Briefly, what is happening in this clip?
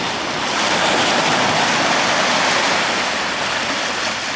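Small sea waves breaking and washing up a pebbly beach.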